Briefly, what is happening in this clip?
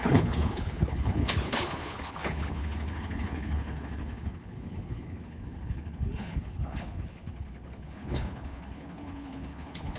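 Automated side-loader garbage truck running while its hydraulic arm lifts and tips wheeled carts into the hopper.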